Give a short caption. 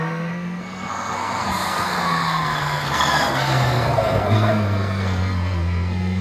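Competition cars' engines revving hard up a hill climb, the pitch climbing and dropping again and again as the drivers shift gear and brake for the bends. Several cars pass one after another.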